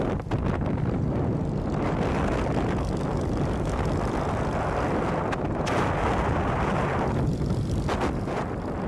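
Cruiser motorcycle riding at road speed: steady engine and road noise mixed with wind rushing over the microphone.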